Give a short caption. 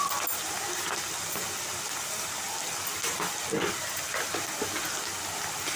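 Sliced onions frying in oil in a non-stick wok with a light sizzle, a spatula scraping and tapping through them in a run of quick stirring strokes.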